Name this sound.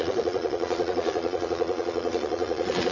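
machine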